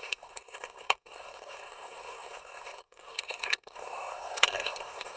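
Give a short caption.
Small maple and walnut inlay pieces clicking and scraping against each other and the wooden board as they are fitted by hand, as scattered sharp clicks over a steady hiss.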